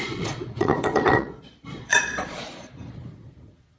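A scoop scraping and rustling through powdered soup mix in a glass mixing bowl, with one sharp, ringing clink against the glass about two seconds in.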